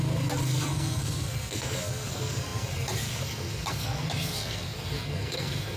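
A metal spatula scrapes and clacks against a large flat tawa griddle as kebab pieces are stirred and turned in shallow oil, with a steady sizzle underneath. The clacks come about once a second. A low hum stops about half a second in.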